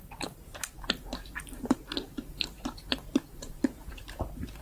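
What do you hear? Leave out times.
Close-miked wet mouth sounds.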